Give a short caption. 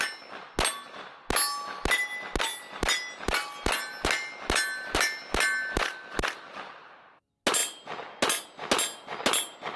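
Taran Tactical STI 2011 Combat Master 9mm pistol firing strings of rapid shots, with pauses between strings. Steel targets ring out briefly after hits.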